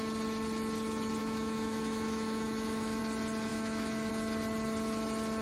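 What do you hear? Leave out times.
Hydraulic scrap-metal baler running, its hydraulic power unit giving a steady, even hum of several pitches as the cylinder swings the top lid shut.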